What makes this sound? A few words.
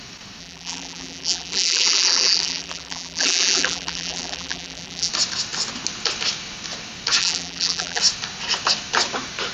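stylus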